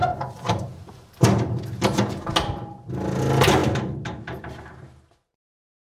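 Heavy door creaking with several knocks and thuds, its low creak swelling between the impacts, breaking off abruptly about five seconds in.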